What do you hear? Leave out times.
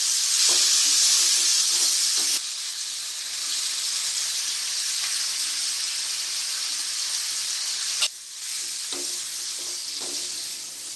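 Hot oil sizzling in a kadai, first with whole spices frying.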